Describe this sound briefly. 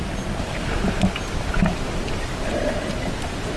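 Underwater sound picked up by a submerged camera.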